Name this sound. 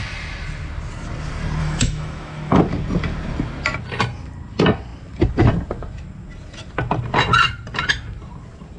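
power tool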